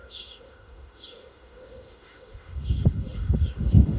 Soundscapes > Nature
Ambience inside the abalone shell 06/28/2023
Recording sound at the piano outdoors inside the abalone shell